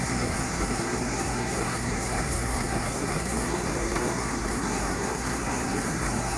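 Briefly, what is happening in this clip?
Electric hair clippers running with a steady buzz while cutting hair on the side of a man's head.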